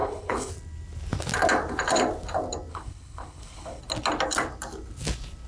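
Steel tool holders being handled: light irregular clinks and clatter as one holder is set down on the mill table and the next is fitted up into the milling machine's spindle.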